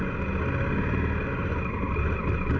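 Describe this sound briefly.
Honda Africa Twin parallel-twin motorcycles riding off-road, engines running and revving unevenly as they churn through mud.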